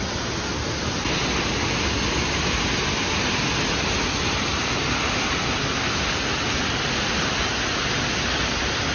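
Peričnik waterfall's lower fall: the steady, loud rush of falling water, a little louder and brighter from about one and a half seconds in.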